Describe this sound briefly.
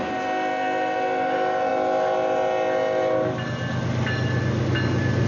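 Freight train with diesel locomotives passing close by, wheels and engines rumbling.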